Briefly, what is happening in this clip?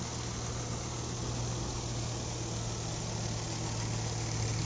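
Sonalika Sikander RX 50 tractor's diesel engine running steadily at a set throttle of about 1600 rpm, driving a Dashmesh 517 straw reaper through the PTO, mixed with the reaper's pickup and cutting mechanism working through straw.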